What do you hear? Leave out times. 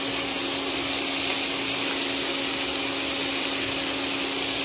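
Slices of pork belly (samgyupsal) sizzling steadily in hot fat on a pan or grill, with a steady low hum underneath.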